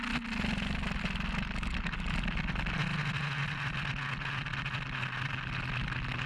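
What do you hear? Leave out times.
Suzuki GS1200SS inline-four engine heard onboard under racing load, over a steady rush of wind. The engine note holds low.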